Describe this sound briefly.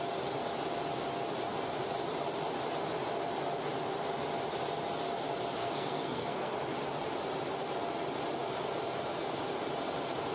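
Steady cockpit noise inside a Blue Angels F/A-18 Hornet flying in formation: constant jet-engine and airflow rush with a thin, steady mid-pitched whine.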